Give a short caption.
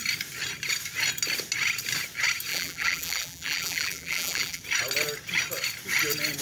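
A hand-operated ratcheting jack being worked at a car's rear wheel.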